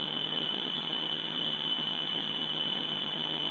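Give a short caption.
A continuous high-pitched whine over a steady hiss, unchanging throughout, with no distinct calls or knocks.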